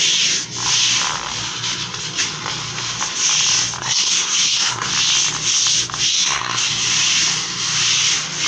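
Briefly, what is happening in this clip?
A hand rubbing self-adhesive contact paper flat onto a glass tabletop. It makes a rapid, uneven series of rubbing strokes as the vinyl is pressed down and smoothed.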